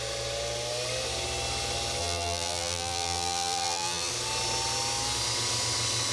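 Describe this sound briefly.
Husqvarna Viking Type 21 sewing machine running flat out on its closed-case 1.5 amp motor.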